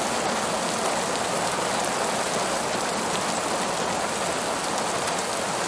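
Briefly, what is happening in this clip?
Heavy rain falling steadily on a parking lot: an even, unbroken hiss.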